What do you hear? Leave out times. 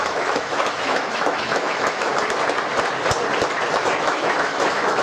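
Audience applauding: many hands clapping at a steady level.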